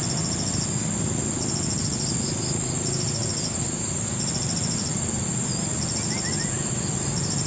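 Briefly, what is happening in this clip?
Insects calling.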